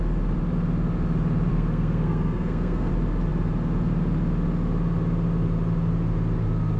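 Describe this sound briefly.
1994 Dodge Cummins pickup's 5.9-litre inline-six turbo diesel, heard from inside the cab as the truck drives.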